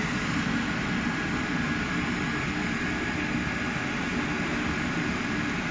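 Heat-shrink packaging machine for twin 9V batteries running: a steady mechanical drone with a low hum and a faint steady high tone.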